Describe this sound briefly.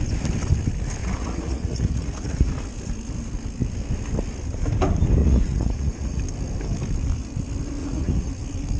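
Ransom mountain bike running fast along a dirt trail: tyre rumble and wind buffeting the camera microphone, with a few sharp knocks and rattles from the bike over bumps.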